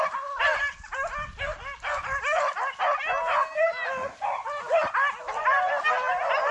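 A pack of rabbit hounds giving tongue together on a rabbit's trail: many overlapping yelping and baying cries without a break.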